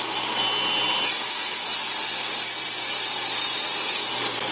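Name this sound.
table saw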